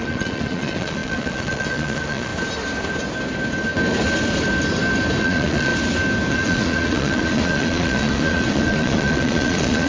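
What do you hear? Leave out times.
Freight train cars rolling past on the rails with a steady high-pitched wheel squeal.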